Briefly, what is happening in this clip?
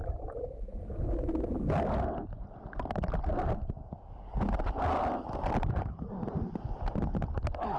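Water gurgling and sloshing around a snorkeler's camera, with many short splashes and knocks breaking through.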